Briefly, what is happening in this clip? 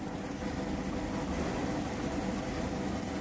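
Automatic cling-film wrapping and heat-shrink packaging machine running steadily, a continuous mechanical hum made of several steady tones with a low rumble.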